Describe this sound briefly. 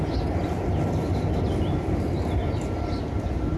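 Outdoor background noise: a steady low rumble such as wind on the microphone or distant traffic.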